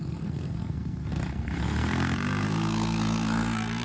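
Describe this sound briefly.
Dirt-bike engines revving and easing off as riders lap a tight dirt flat-track course, the sound swelling and fading again and again as the bikes pass close by and move away.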